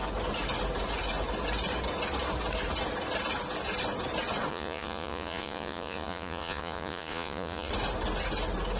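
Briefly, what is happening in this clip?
Class 156 destination roller blind being wound through its destinations.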